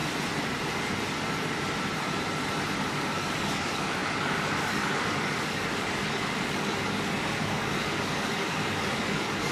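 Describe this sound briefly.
Steady, loud mechanical noise of a running fried-snack production line, its extruder motors and conveyors whirring together, with a few faint steady tones running through it.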